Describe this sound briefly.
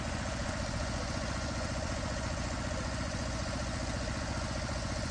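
Walk-behind power tiller's small engine running steadily while tilling a wet paddy field, its firing beat dense and even.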